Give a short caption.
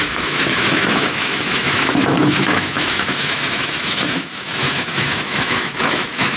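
Thin plastic shopping bag crinkling and rustling as it is handled and shaken out, with items and packaging rattling out of it.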